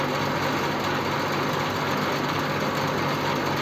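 Steady background hum and hiss: a constant low drone with an even hiss over it, unchanging throughout.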